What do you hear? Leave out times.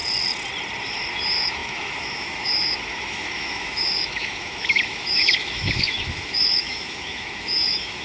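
Bush ambience.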